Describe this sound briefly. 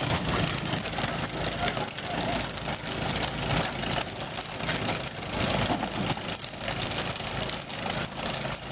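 A fishing boat's engine running under a steady rush of churning water, with frequent knocks as tuna caught on poles slap onto the deck.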